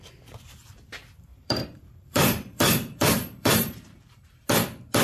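Ball peen hammer striking a steel bar clamped in a bench vise, bending it over to about 45 degrees. After one lighter tap come four quick, ringing metal blows about two a second, a short pause, and two more blows near the end.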